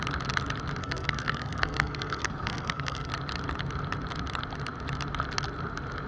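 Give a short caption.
Motorcycle riding in the rain: a steady engine drone under the hiss of wet road and wind, with many raindrops ticking against the handlebar-mounted camera.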